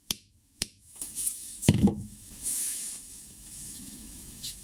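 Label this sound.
mallet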